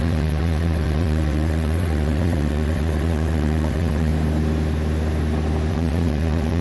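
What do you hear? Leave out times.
Single-engine light aircraft's piston engine and propeller droning steadily in cruise flight, heard from inside the cabin as a loud, deep, even hum.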